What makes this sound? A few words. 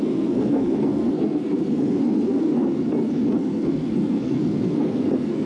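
train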